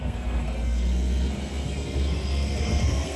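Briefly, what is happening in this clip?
Hull Trains Class 802 bi-mode train pulling away from the station on its underfloor diesel engines: a low engine drone with a high traction whine rising in pitch as it accelerates. The sound eases off as it moves away.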